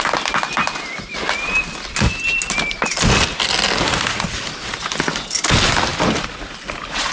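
A blade chopping into a banana plant's soft stem to bring down the bunch: three heavy thuds among many lighter cracks and crackles.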